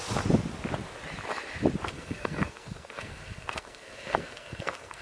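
Footsteps on a gravel track at a walking pace, a run of short crunching steps.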